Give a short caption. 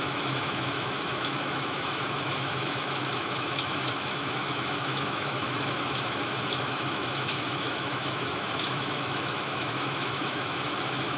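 Crackling wood fire ambience: a steady hiss with many small scattered pops and crackles.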